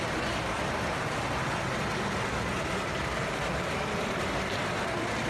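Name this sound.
crowd ambience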